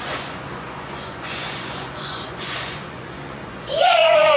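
A child blowing out a cake candle in several short puffs of breath. About three and a half seconds in comes a loud, drawn-out exclamation in a high voice, falling in pitch.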